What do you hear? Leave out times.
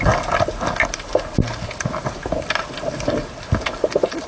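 Underwater sound picked up by a camera during spearfishing: irregular knocks, clicks and bursts of water noise.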